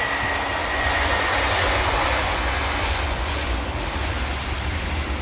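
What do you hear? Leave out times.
Jet airliner landing.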